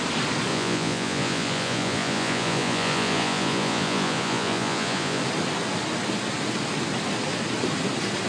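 Steady rain falling, an even hiss that barely changes.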